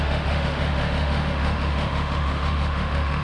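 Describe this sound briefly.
Diesel engine of a first-generation Dodge Ram pickup running steadily.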